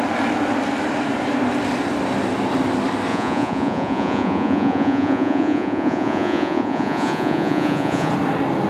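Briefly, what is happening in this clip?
A field of short-track race trucks running laps on the oval, their engines a continuous drone that wavers in pitch and swells and fades slightly as the pack goes by.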